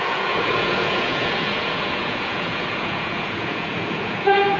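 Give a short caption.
Serbian Railways series 711 diesel multiple unit running past at close range, its engine and wheel noise growing louder as it draws alongside.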